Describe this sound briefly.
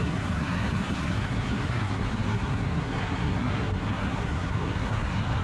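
Jet airliner's engines at high thrust behind the runway fence, a steady loud rush of jet blast buffeting the microphone with wind noise.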